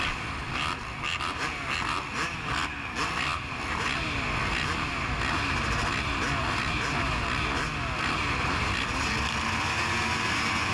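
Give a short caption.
Yamaha YZ250 two-stroke motocross engine at race pace.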